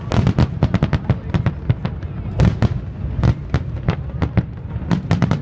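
Aerial fireworks display: a rapid, irregular run of sharp bangs and crackles from bursting shells, several a second, over a steady low rumble.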